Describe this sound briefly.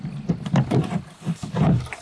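Tucktec folding kayak being taken down and folded by hand: its plastic hull sheet flexes, rubs and knocks, with repeated clicks and rattles as the fasteners are unclipped.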